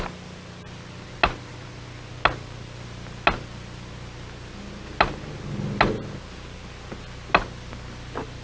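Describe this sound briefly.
Mallet striking a chisel into a stone headstone.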